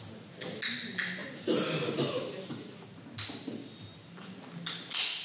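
A man coughing and clearing his throat in several short bursts, with a sharp click about five seconds in.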